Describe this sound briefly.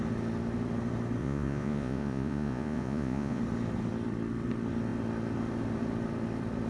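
Pit bike engine running while riding along, at fairly steady revs.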